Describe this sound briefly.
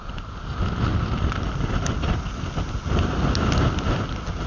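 Storm wind gusting hard on the microphone over breaking surf.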